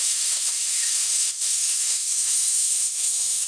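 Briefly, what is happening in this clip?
Koi fish (climbing perch) frying in hot oil in a metal kadai: a loud, steady sizzle that starts suddenly as the fish go into the oil.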